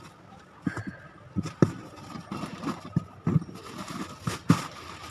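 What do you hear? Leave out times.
Packing sounds: cloth and plastic bags rustling, with scattered knocks and thumps as items are pressed down into a cardboard box, over a faint steady hum.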